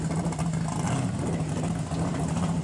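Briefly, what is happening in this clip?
Racing-cammed all-aluminum 427 small-block V8 in a lifted Toyota pickup, running steadily at low revs as the truck rolls slowly at idle, with a choppy engine note and no big revs.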